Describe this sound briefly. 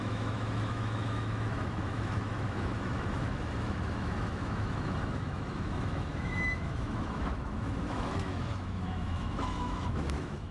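A Triumph TR7 race car's engine heard from on board at speed, with road noise.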